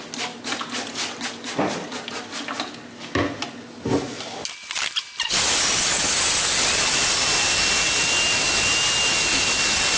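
A trigger spray bottle squirting water several times in quick strokes. About five and a half seconds in, a corded handheld rotary tool with a round sanding pad starts up and runs steadily with a loud hiss and a thin high whine as it wet-sands a plastic headlight lens.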